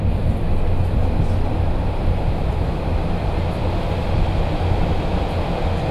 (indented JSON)
{
  "title": "Beinan Township, Taitung County - Taroko Express",
  "date": "2014-01-18 11:12:00",
  "description": "Train message broadcasting, Interior of the train, from Taitung Station to Shanli Station, Binaural recordings, Zoom H4n+ Soundman OKM II",
  "latitude": "22.82",
  "longitude": "121.12",
  "timezone": "Asia/Taipei"
}